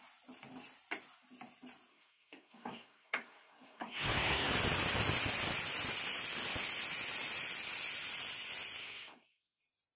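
A wooden spatula scrapes and stirs thick chicken gravy in a metal kadai in short strokes. About four seconds in, the pressure cooker whistle lets off steam in a loud, steady hiss for about five seconds, then it cuts off sharply: the one whistle that signals the jeera rice inside is cooked and the stove can be switched off.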